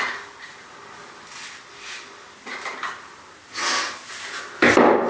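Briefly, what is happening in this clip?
Irregular knocks and scrapes of something being handled and dragged on a concrete floor.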